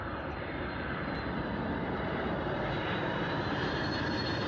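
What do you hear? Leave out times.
Four-engined jet airliner on approach passing low overhead: the engine noise grows steadily louder as it nears, with a thin high whine held over it.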